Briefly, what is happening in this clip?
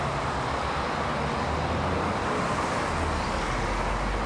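Steady noise of traffic on a multi-lane highway, with a low engine hum underneath.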